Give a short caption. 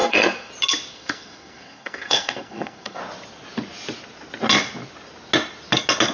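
Steel tools and puller parts clinking and clanking on a workbench as a homemade crankcase puller is fitted together: scattered sharp metal clicks.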